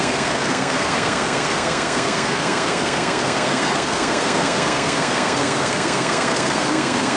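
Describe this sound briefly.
Heavy thunderstorm rain pouring down: a loud, steady hiss of downpour that does not let up.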